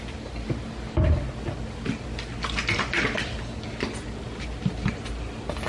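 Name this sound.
condiment bottles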